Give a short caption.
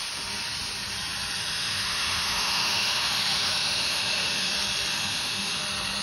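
Märklin Z-scale model train running on the track: a faint, steady whir and hiss.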